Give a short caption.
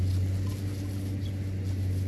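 A motor running steadily with a low hum.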